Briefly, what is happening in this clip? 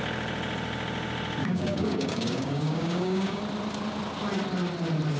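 John Deere 2038R compact tractor's three-cylinder diesel idling steadily.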